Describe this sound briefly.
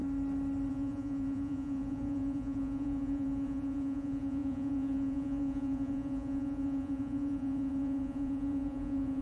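Large car ferry's engines running: a steady deep hum over a low rumble.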